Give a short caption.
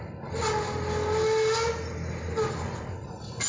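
Machinery on a bridge-piling barge running in a repeating cycle.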